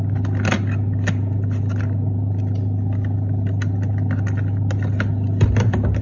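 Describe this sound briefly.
Hisense twin-tub washing machine running with a steady low motor hum, with scattered light clicks and knocks as the plastic inner cover of the spin basket is handled and pressed into place.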